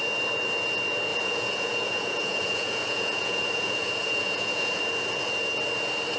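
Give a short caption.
Air blower running and forcing air through a pipe into a charcoal furnace: a steady rushing noise with a high whine.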